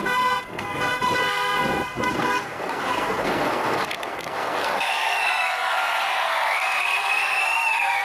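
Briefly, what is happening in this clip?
Several car horns sounding together in long held blasts from a line of cars.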